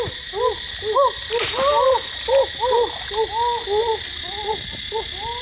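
A rapid, irregular chorus of short, arching animal calls, several overlapping, over a steady high hum, with one sharp click about one and a half seconds in.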